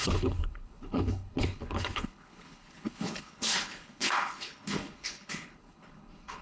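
Rustling and bumping handling noise close to the microphone for about two seconds, then a handful of separate short scuffs and taps as a motorcycle windshield is held up against the handlebars.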